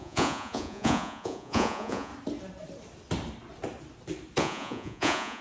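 Taekwondo kicks striking handheld paddle kick targets: a run of sharp smacks, about eight in six seconds, coming in quick bursts with short pauses between.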